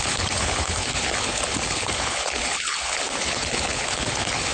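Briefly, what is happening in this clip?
Steady rain falling on a forest floor of fallen leaves, with many single drops ticking sharply through it.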